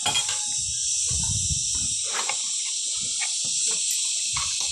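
Steady high-pitched chorus of insects, with chewing and eating sounds close by and a few sharp clicks, two just after the start and one near the end.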